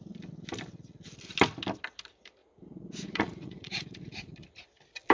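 Small terrier growling low in two long stretches at a chipmunk hiding in a lumber pile, with scattered sharp clicks of paws and scrabbling on the boards. A short louder burst near the end.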